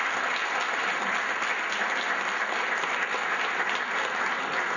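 Audience applauding, a steady, dense clapping from many hands.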